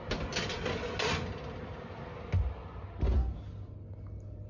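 A metal baking tray sliding into an oven, scraping over the wire rack, followed by the oven door being shut: a thump and then a louder knock about three seconds in.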